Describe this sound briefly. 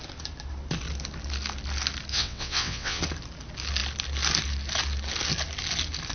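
A straw stirring ice, perilla leaves and lemon slices in a tall glass of fizzy soda.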